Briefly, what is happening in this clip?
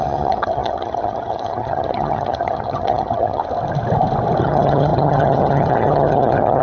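Scuba regulator breathing heard underwater.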